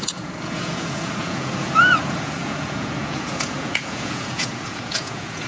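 Two short squeaky animal calls, each rising then falling in pitch, about four seconds apart, and two sharp clicks, the louder one about halfway through, over faint background noise.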